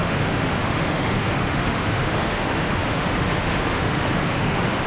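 Steady rushing outdoor noise with a rumbling, fluttering low end, typical of wind blowing across the microphone.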